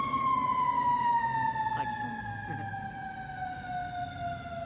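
Fire truck siren sounding one long tone that falls slowly and steadily in pitch, with the truck's engine running underneath.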